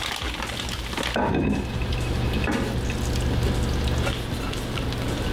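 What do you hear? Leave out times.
Food sizzling in a cast-iron skillet.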